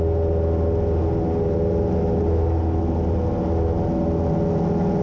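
Cessna 172 Skyhawk's piston engine and propeller running steadily in flight, an even, loud drone with no change in pitch, heard from close behind the propeller.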